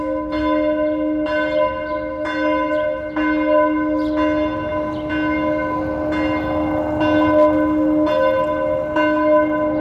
Extract 3: Pankow Church bells, trams, tyres on cobbles. The 5 Pankow Soundwalks project took place during spring 2019 and April 27 2020 was the first anniversary. In celebration I walked the same route starting at Pankow S&U Bahnhof at the same time. The coronavirus lockdown has made significant changes to the soundscape. Almost no planes are flying (this route is directly under the flight path into Tegel Airport), the traffic is reduced, although not by so much, and the children's playgrounds are closed. All important sounds in this area. The walk was recorded and there are six extracts on the aporee soundmap.